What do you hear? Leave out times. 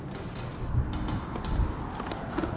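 Knocks, scuffs and rustling of a person climbing out through a window frame onto a metal stepladder, over a steady low rumble.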